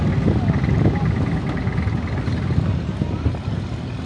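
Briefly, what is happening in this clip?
A boat engine running steadily, with a rough, fluctuating low rumble and wind noise on the microphone.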